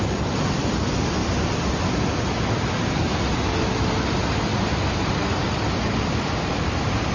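Gunlock Falls' whitewater cascading down a narrow sandstone channel, a steady, loud rush of water.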